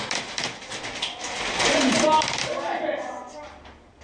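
Rapid strings of paintball marker shots, quick sharp pops in runs through the first two and a half seconds, over shouted voices. Someone is spamming: firing as fast as possible.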